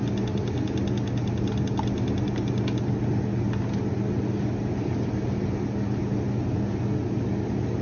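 A steady low mechanical hum, engine-like and unchanging, with a rapid light ticking that stops about two and a half seconds in.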